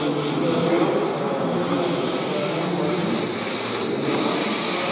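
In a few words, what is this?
airbrush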